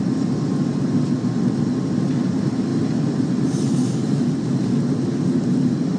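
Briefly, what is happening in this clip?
Steady low drone of an airliner cabin on approach with flaps extended: engine and airflow noise heard from a seat over the wing, with a few faint clicks.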